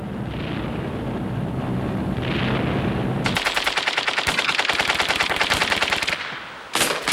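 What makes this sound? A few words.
machine gun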